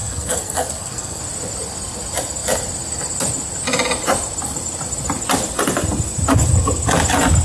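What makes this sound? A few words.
pliers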